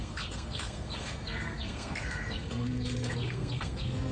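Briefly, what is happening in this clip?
Small birds chirping, a steady scatter of short, quick downward-sliding chirps.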